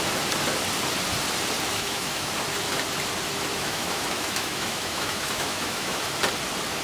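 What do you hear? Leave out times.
Steady rain falling in a thunderstorm, an even hiss.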